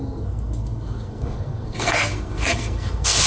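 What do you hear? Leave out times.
Plastic wrap rustling as it is handled and pulled off a plastic vent-fan trim ring.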